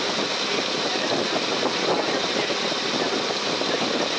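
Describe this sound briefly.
Steady drone of a passenger ferry's engine under way, mixed with the rush of water and wind, unchanging throughout.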